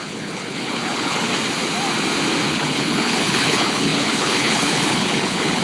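Ocean surf breaking, a steady rush of whitewater that swells louder about a second in.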